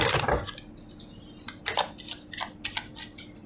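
A deck of large oracle cards being shuffled by hand: a quick flurry of card flicks at the start, then scattered single light snaps and taps as the cards are cut and slid.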